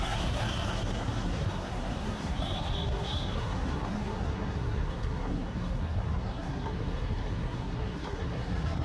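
Road traffic: cars driving past close by, a steady noise of engines and tyres.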